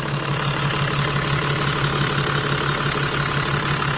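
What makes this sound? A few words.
diesel engine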